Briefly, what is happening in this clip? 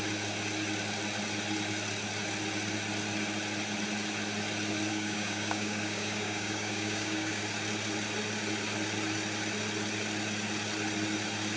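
A steady low machine hum with a few fixed tones that do not change.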